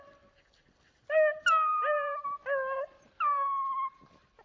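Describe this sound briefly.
Beagles baying: about ten drawn-out howling calls, each falling in pitch, with short pauses between them.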